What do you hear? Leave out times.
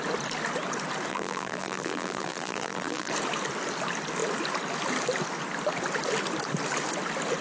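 River water rippling and lapping close to the microphone around a wader standing deep in the current, with many small splashes and ticks.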